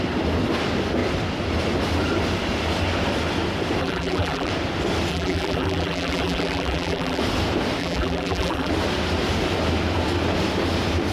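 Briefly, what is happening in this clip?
Freight train of tank wagons rolling past steadily, the wheels clicking and rumbling over the rails.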